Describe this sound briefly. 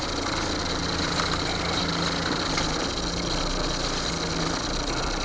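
Car engine idling and running at low revs, heard from inside the car.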